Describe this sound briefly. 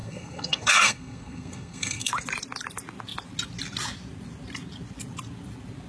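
Husky blowing bubbles with its muzzle in a stainless-steel water bowl: irregular bubbling, splashing and dripping water.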